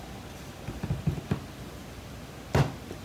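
Clear acrylic stamp block being inked, a few soft taps on the ink pad, then set down on the card strip with one sharp clack about two and a half seconds in.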